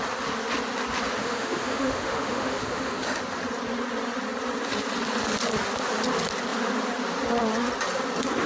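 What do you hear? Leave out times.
A swarm of honeybees buzzing at close range: a dense, steady hum that holds one pitch, with stretches of frequent sharp ticks over it.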